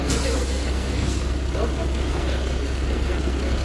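Diesel engine of a KSRTC bus running with a steady low drone, heard from inside the driver's cab, with voices in the background.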